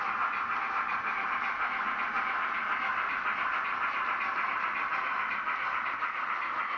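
Sound decoders in two Roco H0 class 50 steam locomotive models, running coupled together, playing a steady, rapid steam chuffing over the running noise of the models on the track.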